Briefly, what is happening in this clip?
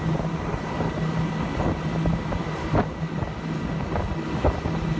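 Four Mercury 300 hp four-stroke outboard motors running together at high speed: a steady drone of unchanging pitch over the rush of water past the hull.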